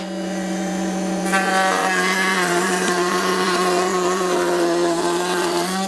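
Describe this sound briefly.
Router in a router table spinning a stile-and-rail bit, running steadily.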